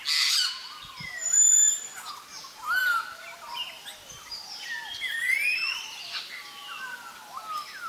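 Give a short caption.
A flock of African grey parrots calling: many varied whistles gliding up and down, broken by several loud, harsh shrieks.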